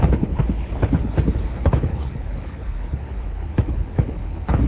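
Aerial fireworks bursting overhead, a rapid string of bangs over a low rumble; the bangs come thick at first and thin out about halfway through.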